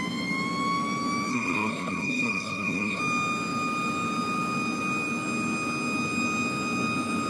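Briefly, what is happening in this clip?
Fire engine's siren heard from inside the cab.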